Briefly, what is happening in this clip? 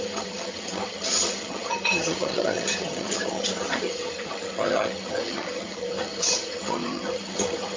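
Dishes and metal utensils clinking and clattering at a kitchen sink.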